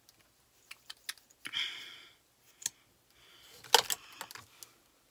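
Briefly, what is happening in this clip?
Small plastic clicks and taps from handling an eyeshadow compact and applicator.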